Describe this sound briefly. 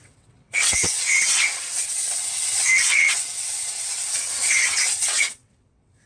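A rag being wiped over a space heater's sheet-metal housing.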